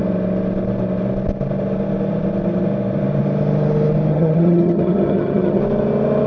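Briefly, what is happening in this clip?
Yamaha supersport motorcycle's inline-four engine, heard from the rider's seat, running steadily at low revs.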